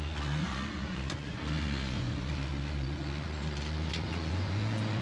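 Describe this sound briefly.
Engine of a vintage off-road wrecker truck running as it drives up a dirt hill, heard from inside the cab.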